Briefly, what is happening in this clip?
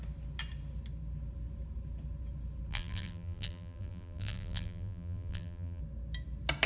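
Irregular metal clinks and knocks of a steel orthotic stirrup and hand tools against a bench vise as the stirrup is checked and bent.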